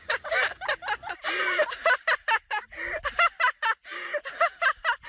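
A person laughing hard: a rapid run of short 'ha' bursts, about four a second, broken by a brief pause past the middle.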